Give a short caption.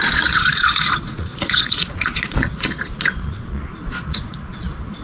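Gasoline draining from a disconnected lawnmower fuel line into a plastic gas can. A few handling knocks come first.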